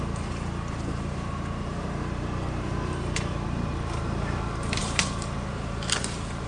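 Can-Am Defender HD10 UTV's Rotax V-twin engine running steadily at low trail speed, heard from inside its closed cab. A few sharp ticks come in the second half, from brush and twigs brushing against the machine.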